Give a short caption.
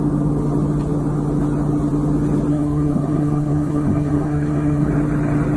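SAKI electric Turkish coffee maker brewing.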